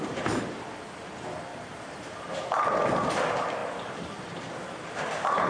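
Bowling ball rolling down a wooden lane, with a knock under half a second in, then a loud crash of pins about two and a half seconds in that rattles on for about a second. A second pin crash follows near the end.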